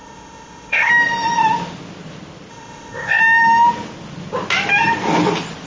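Ginger tabby cat meowing three times, drawn-out calls that rise at the start and then hold, about two seconds apart: demanding meows begging for milk.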